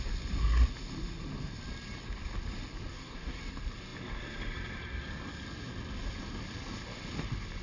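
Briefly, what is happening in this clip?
Canoe hull sliding and bouncing over packed snow while towed by a snowmobile: a steady low rumbling hiss.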